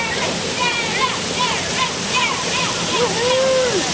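Steady rush of a waterfall, with people's voices talking and calling over it; one long drawn-out call near the end.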